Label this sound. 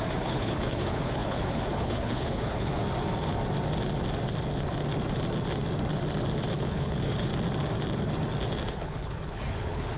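wind noise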